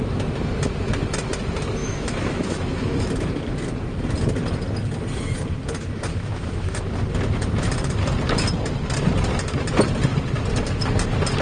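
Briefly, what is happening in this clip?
Steady road and engine rumble heard from inside a moving road vehicle, with frequent small clicks and rattles.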